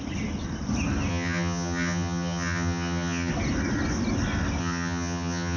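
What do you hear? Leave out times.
Outdoor bird chorus: many short bird calls and chirps scattered through, over a steady high-pitched insect drone and a constant low rumble.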